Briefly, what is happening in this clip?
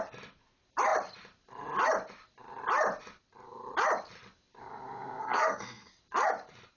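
Small terrier.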